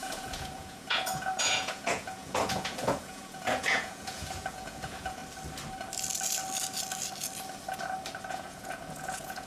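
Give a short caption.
Metal spoon pressing and scraping sauce solids through a stainless-steel mesh sieve, a run of scrapes and clinks.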